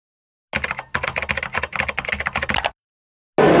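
Rapid typing: a quick, irregular run of key clicks lasting about two seconds, which stops abruptly.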